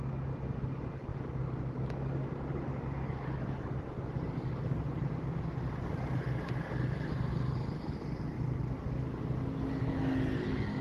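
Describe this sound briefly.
A vehicle's engine running steadily, a constant low hum with motion noise.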